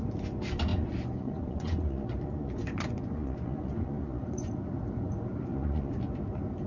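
A cat eating from a ceramic bowl: a few scattered small crunching clicks of chewing and of teeth touching the bowl, over a steady low hum from a fan heater.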